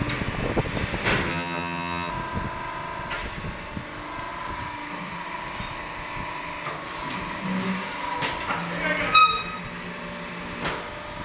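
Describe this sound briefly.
Fly ash brick making machine running: a steady machine hum with scattered metal clanks and knocks as the mould lifts and a pallet of freshly pressed bricks slides out onto the roller conveyor.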